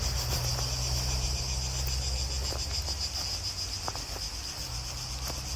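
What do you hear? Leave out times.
A chorus of cicadas buzzing steadily in pine trees, with a low steady rumble beneath it and a few faint clicks.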